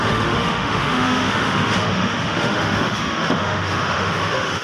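Toyota Revo diesel engine running steadily at idle.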